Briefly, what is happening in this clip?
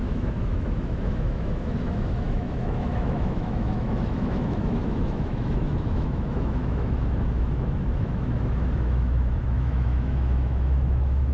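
Steady low rumble of wind on an action camera's microphone during a bicycle ride, mixed with road traffic noise.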